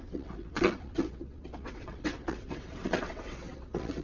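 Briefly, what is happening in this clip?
Scattered light taps, clicks and rustles of computer parts and their packaging being handled, over a low steady hum.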